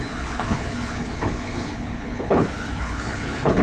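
A few short, irregular wooden knocks and clunks over steady background noise, the loudest about halfway through, two close together near the end: wooden sewing-machine boxes being handled.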